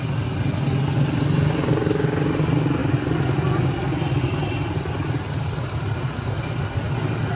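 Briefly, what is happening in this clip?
Steady outdoor street noise, mainly a motor vehicle engine running.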